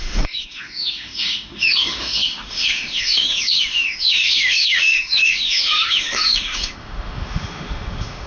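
A brief loud rustle of handling, then many birds chirping, with rapid overlapping high chirps that cut off abruptly about six and a half seconds in.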